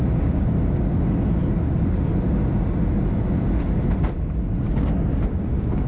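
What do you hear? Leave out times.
Jet airliner on the runway heard from inside the cabin: a loud, steady rush of engine and air noise.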